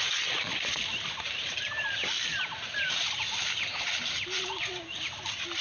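Guava branches and leaves rustling and crackling as people push through dense orchard foliage, with many short sharp snaps and brushes. A few brief chirping calls in the middle and short lower calls near the end come from animals in the background.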